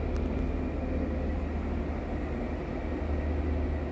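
Scania 360 coach's diesel engine idling, a steady low hum heard from inside the passenger cabin.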